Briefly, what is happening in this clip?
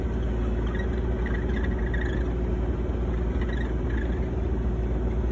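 Excavator's diesel engine running steadily and loud.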